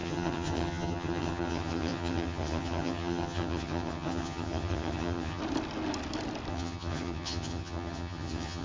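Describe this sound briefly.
Hard plastic wheels of a child's ride-on tricycle rolling over asphalt: a continuous rolling rumble that slowly fades as the trike moves away.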